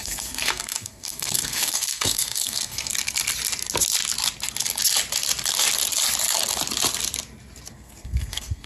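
Pokémon booster pack's foil wrapper being torn open and crinkled by hand: a dense run of crinkling that stops about seven seconds in.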